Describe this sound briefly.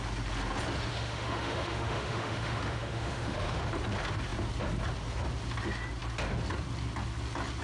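Heavy diesel earthmoving machinery running, dump trucks and a wheel loader, with a steady engine drone and frequent crunching and knocking of rock.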